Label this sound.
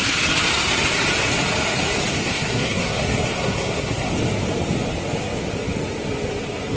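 rope-twisting machine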